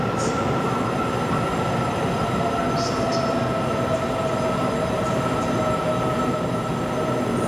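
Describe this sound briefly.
Taiwan Railway electric multiple-unit train rolling slowly along the platform: a steady rumble of wheels and running gear.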